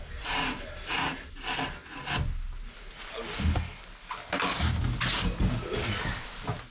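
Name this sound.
cleaning brush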